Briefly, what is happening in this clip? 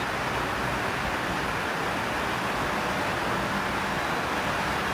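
Steady rumble of distant city traffic.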